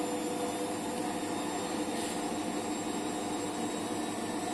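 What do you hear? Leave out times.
A steady machine hum with a faint high whine, unchanging throughout.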